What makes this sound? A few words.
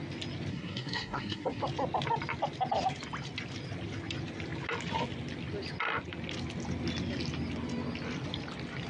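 duck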